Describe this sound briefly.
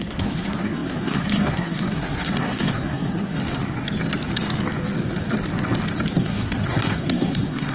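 Phone microphone rubbed and knocked as it is carried while walking, with footsteps and rustling: a continuous jumble of small clicks and bumps over a low rumble.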